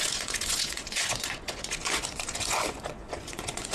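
A hockey card pack wrapper crinkling and tearing as gloved hands rip it open, with several louder sharp crackles along the way.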